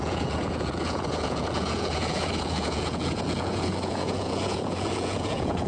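Hürlimann Master 165 tractor's diesel engine running steadily under load while pulling a four-furrow plough through the soil, a constant low hum with no change in pitch.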